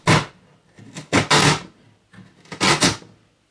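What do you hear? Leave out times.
Large chef's knife chopping a carrot on a wooden cutting board: about ten uneven knocks of the blade through the carrot onto the board, some singly and some in quick clusters.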